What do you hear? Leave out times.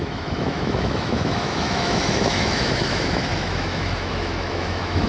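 Class 175 diesel multiple unit running past close along the platform: drone of its underfloor diesel engines with rumble from the wheels and running gear.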